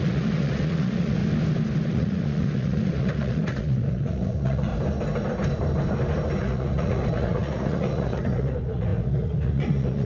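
Onboard roller coaster ride noise: a loud, steady rush of wind on the microphone over the train's low rumble along steel track. Scattered sharp clicks come in during the second half as the train climbs a chain lift hill.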